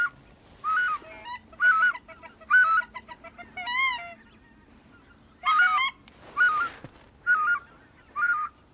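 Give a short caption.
White-fronted goose honks.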